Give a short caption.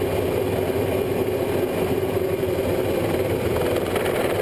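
Mosquito XET ultralight helicopter's turbine engine and rotor running steadily at 100% rpm, ready for takeoff, heard from the open cockpit.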